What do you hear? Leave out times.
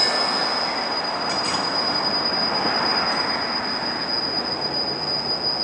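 Commuter train passenger coaches rolling past, their steel wheels squealing on the rail over a steady rumble.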